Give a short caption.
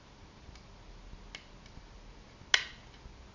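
Sharp plastic clicks from the housing of a Microsoft Mobile Mouse 3500 as its shell parts are worked apart by hand.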